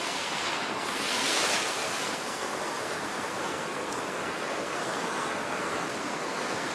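Ocean surf breaking and washing up a sandy beach, a steady rushing, with one louder wave crashing about a second in.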